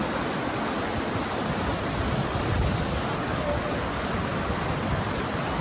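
Steady rushing water, an even roar with no break, with a brief low rumble about three seconds in.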